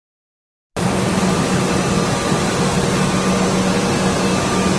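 Silence, then about a second in a PRO-24WDS horizontal fine wire drawing machine is heard running: a loud, steady whirring noise with a constant low hum.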